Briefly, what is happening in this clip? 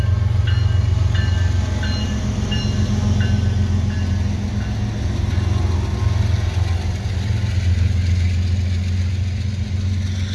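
CN freight train's diesel locomotives passing with a steady deep engine drone.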